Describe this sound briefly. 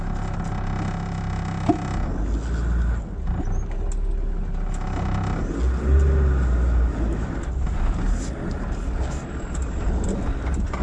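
Land Rover Defender Td5's five-cylinder turbo-diesel engine running as the vehicle drives over a rough dirt track, with frequent knocks and rattles from the body and load.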